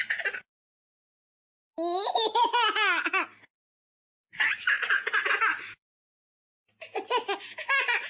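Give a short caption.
A young child laughing in four bursts of high-pitched giggles, with short silences between them.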